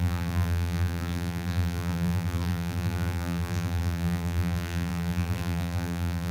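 Steady low hum of running aquarium equipment, with faint dripping and trickling of water.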